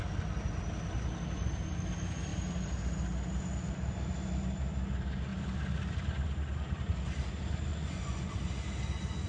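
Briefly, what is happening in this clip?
A freight train led by diesel locomotives passes with a steady low rumble.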